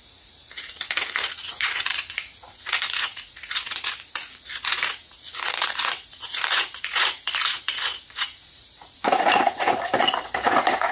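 Small clicks, clinks and rustles of a metal wrench, the removed carburetor float bowl and a clear plastic tub being handled around a generator's carburetor, with a longer scraping sound in the last two seconds or so.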